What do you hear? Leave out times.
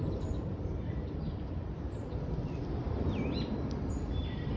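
Small birds chirping now and then, short high calls scattered through, over a steady low background rumble.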